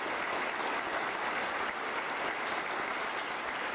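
A large audience applauding, many hands clapping in a dense, steady ovation.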